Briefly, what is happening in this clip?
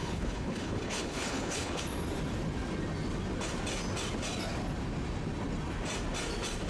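Freight train of covered grain hopper cars rolling past at speed, with a steady rumble of wheels on rail.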